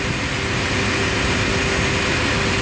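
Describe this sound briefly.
Steady ventilation and machinery noise inside a ship's tank, with a constant hum and one held tone, as the air blower feeds fresh air through the flexible duct during enclosed-space work.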